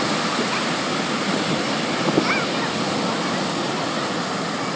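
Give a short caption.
Ocean surf breaking and washing steadily on a beach.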